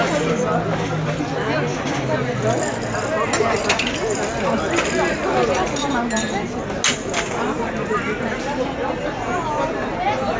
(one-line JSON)
{"title": "Le Mans, France - Public holiday", "date": "2017-08-14 17:45:00", "description": "A public holiday evening, a lot of people are in the bars, drinking and enjoy the sun.", "latitude": "48.00", "longitude": "0.20", "altitude": "68", "timezone": "Europe/Paris"}